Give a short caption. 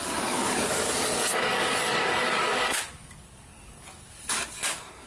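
Oxy-fuel cutting torch blasting through sheet steel.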